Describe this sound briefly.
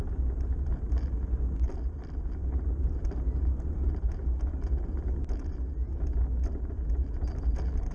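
Low rumble of wind and road vibration on a bicycle-mounted camera's microphone while riding on pavement, with scattered small clicks and rattles.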